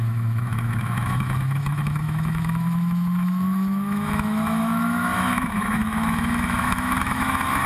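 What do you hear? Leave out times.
Honda CBR1000RR inline-four engine at high revs, with wind rush.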